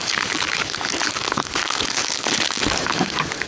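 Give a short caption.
Plastic sausage wrapping crinkling and tearing as it is cut with scissors and peeled off, in irregular rustles and snaps.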